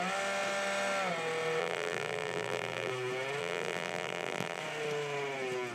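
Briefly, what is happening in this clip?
Walthers 90' HO-scale turntable's drive motor whining as the bridge rotates.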